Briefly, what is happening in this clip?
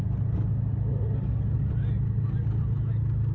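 Engine and road noise of a small three-wheeled auto-rickshaw heard from inside its cab while it drives along, a loud, steady low hum.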